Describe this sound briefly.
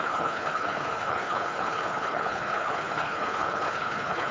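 CNC milling machine running steadily as it drills into an induction-hardened lathe bedway.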